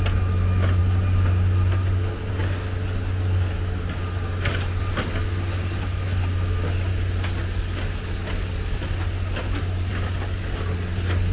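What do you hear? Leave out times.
Steady low rumble of road traffic, rising and falling a little, with a few faint ticks here and there.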